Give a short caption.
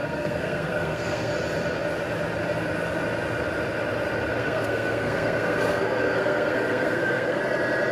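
Radio-controlled semi-truck's engine sound module playing a steady diesel-engine drone as the model truck drives slowly.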